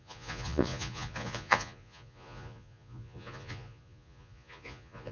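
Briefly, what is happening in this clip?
Tarot cards being shuffled and handled: irregular soft clicks and taps of card stock, coming in two flurries, over a steady low hum.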